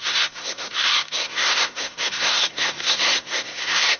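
Utility knife blade sawing back and forth through a green foam block, a scratchy rasp at about three strokes a second.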